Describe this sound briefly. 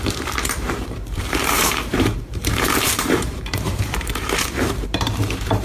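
Hands pressing and breaking crunchy iceberg slime, a dried crust over soft slime.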